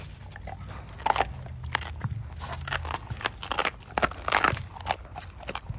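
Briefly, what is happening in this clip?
Two Doberman Pinschers licking and crunching frozen raw food and kibble packed into rubber enrichment toys.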